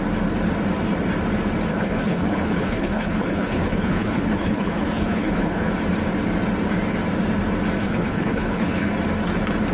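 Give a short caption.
Steady, unbroken mechanical drone with a strong low hum.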